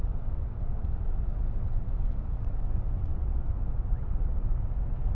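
Steady low outdoor rumble with no distinct events, with a few faint high ticks about two to three seconds in.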